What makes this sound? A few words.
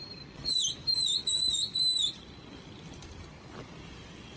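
whistling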